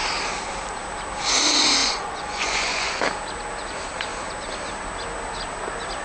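Outdoor ambience with a few short, harsh rasping sounds, the loudest about one and a half seconds in, followed by a click and then faint bird chirps.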